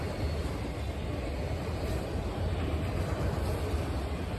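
Freight train of enclosed autorack cars rolling past close by: a steady rumble of steel wheels on the rails.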